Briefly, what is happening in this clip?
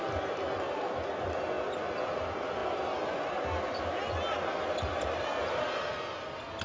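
Basketball dribbled on a hardwood court, the bounces heard over steady arena crowd noise.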